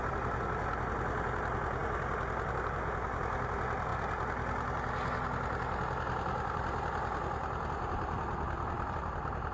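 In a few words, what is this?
tractor engine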